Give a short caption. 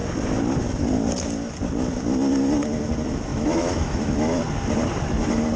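KTM EXC 300 two-stroke single-cylinder enduro motorcycle engine being ridden hard, its revs rising and falling again and again with throttle and gear changes, over a constant rush of wind and track noise.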